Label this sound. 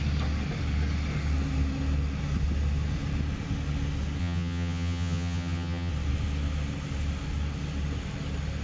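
excavator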